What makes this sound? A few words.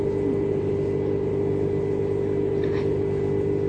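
motor hum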